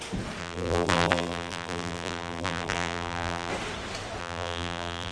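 A person's voice briefly, about half a second in, over a steady noisy background with a few scattered knocks; the sound drops out for an instant near the end.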